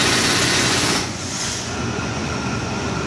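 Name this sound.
jackhammer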